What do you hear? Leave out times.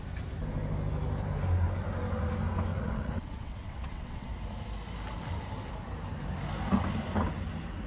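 Steady road traffic with a low engine rumble, and a few short knocks.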